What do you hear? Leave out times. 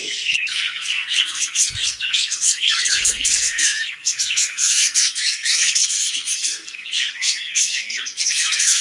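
Budgerigars chirping and chattering continuously, many overlapping high, raspy chirps.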